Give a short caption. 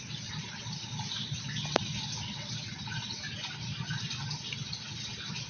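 Water trickling and splashing steadily in a fish pond.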